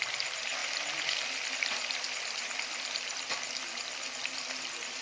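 Chicken pieces sizzling steadily in hot oil in a metal wok, with constant fine crackling and spitting, as more raw pieces are dropped in by hand.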